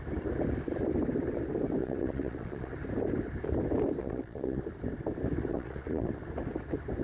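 Wind buffeting the microphone in irregular gusts, surging and dropping every second or so.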